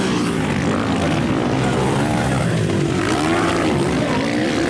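Motocross dirt bike engines revving hard, several at once, their pitch repeatedly rising and falling as the riders work the throttle over the jumps and turns.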